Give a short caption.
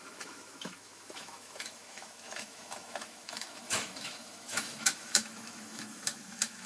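OO gauge model steam locomotive's electric motor running along the track with a steady whirr, its wheels clicking irregularly over rail joints and points.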